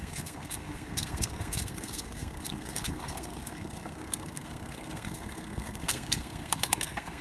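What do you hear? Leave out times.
Bicycle rolling along a paved path strewn with leaves: a steady low rumble of tyres and wind on the microphone, with scattered sharp clicks and rattles.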